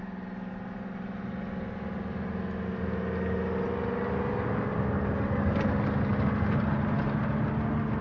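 Tank engine running steadily as the tank passes, growing louder over the first several seconds and easing off near the end, with a few sharp clicks about midway.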